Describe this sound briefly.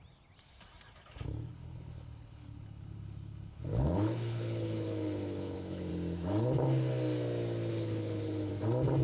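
Volkswagen MK6 GTI's turbocharged 2.0-litre four-cylinder running through a COBB turboback exhaust, accelerating with the pitch rising and falling through the revs.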